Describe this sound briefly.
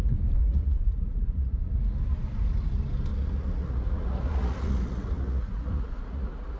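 A car driving, with a steady low road-and-engine rumble.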